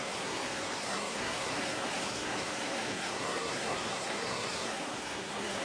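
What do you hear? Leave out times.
CNC boring machine running vertical drills on a cabinet panel: a loud, steady rush of machine and dust-extraction noise with a faint high whine.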